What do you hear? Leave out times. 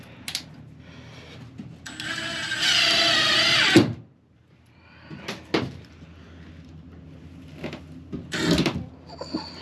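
Power drill driving screws.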